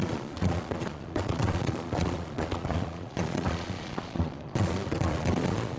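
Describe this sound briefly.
Fireworks display.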